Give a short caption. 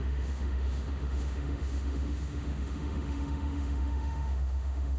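Freight cars rolling past close by: a continuous heavy low rumble of steel wheels on rail with repeated clicking.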